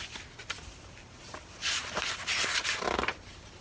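Pages of a paperback picture book being flipped and turned by hand, the paper rustling with a few light clicks, loudest from about two seconds in.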